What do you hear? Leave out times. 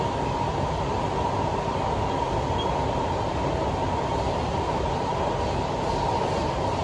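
Cabin noise inside a Siemens C651 MRT train running steadily: an even rumble of wheels and running gear with a steady mid-pitched hum.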